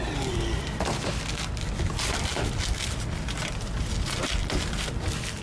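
Cardboard box and packing rustling and knocking as a boxed lawn mower is unpacked by hand: a string of short crackles and taps over a steady low rumble.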